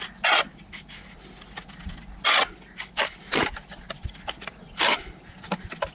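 Steel pointing trowel scraping wet mortar across slate as it pushes the mortar down into a patio slab joint to pack it without voids: about five short, separate scrapes, with faint taps between.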